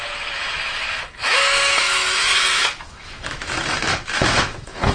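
Milwaukee cordless caulking gun motor whirring as it drives the plunger to squirt sealant from a cartridge. It runs in two short pushes, the second with a steady whine, then stops, followed by a couple of dull knocks near the end.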